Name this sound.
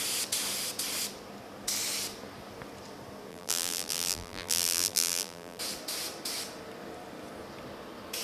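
spray gun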